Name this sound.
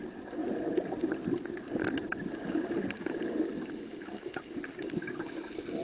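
underwater noise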